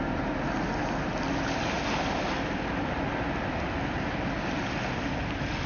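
Inland tanker motor vessel passing under way upstream: a steady low drone from its diesel engine mixed with the rush of its wake and propeller wash, with some wind on the microphone.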